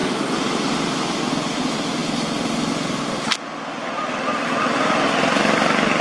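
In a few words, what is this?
ambient noise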